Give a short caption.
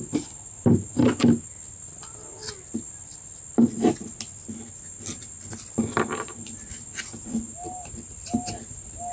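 Scattered sharp knocks and clicks of dry carnaúba-stalk wood as small wooden tuning pegs are handled and pushed into a carved mini guitar head.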